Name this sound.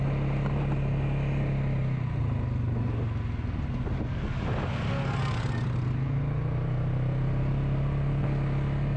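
vehicle engine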